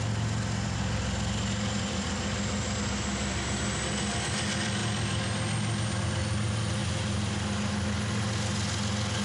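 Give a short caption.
Freight train rolling past: a string of loaded coal hopper cars running by on the rails over a steady low diesel-locomotive drone.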